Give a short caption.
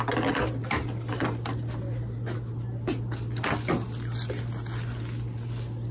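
Handling noise of hard plastic monitoring equipment: a few sharp clicks and knocks as the parts are handled and set down, over a steady low hum.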